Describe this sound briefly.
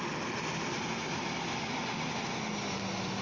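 Diesel semi truck pulling an empty flatbed trailer past at close range, its engine drone and tyre noise steady.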